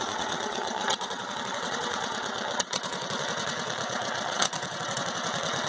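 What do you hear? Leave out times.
Small air-cooled gasoline engine pull-started by its recoil rope.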